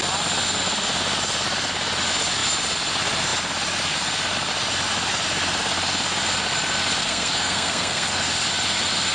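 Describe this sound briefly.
Agusta-Bell 412 search-and-rescue helicopter running on the ground with its main rotor turning: a steady high turbine whine over the rotor's beat.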